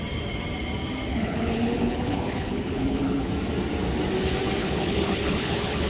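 Singapore MRT train pulling away, its motor whine climbing steadily in pitch over wheel and rail noise. A high steady tone fades out about one and a half seconds in.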